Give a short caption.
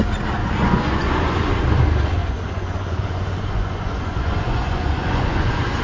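Motorcycle engine running steadily while riding along a dirt road, with rushing wind and road noise.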